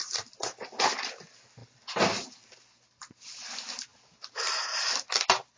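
Packaging on trading-card boxes being torn open and handled: a run of sharp crackles and crinkles, with two longer stretches of rustling tearing near the middle and the end.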